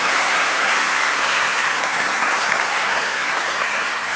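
Audience applauding steadily, slowly easing off.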